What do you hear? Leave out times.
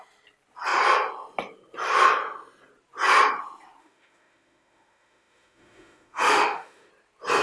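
A man's forceful, effortful breaths while doing push-ups and squats.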